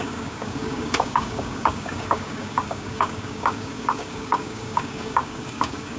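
Light, regular ticking, a little over two a second, from a glass canning jar rattling against the pot in boiling water, over a faint steady hum.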